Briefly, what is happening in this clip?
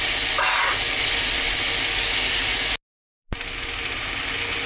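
Vegetables stir-frying in a hot frying pan, a steady sizzle.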